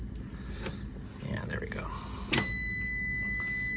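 Fieldpiece SC680 clamp meter's continuity beep: a click about two and a half seconds in, then a steady high tone that keeps sounding once the test leads make good contact. It signals a low resistance across the new contactor's contacts, a sign the contacts are good.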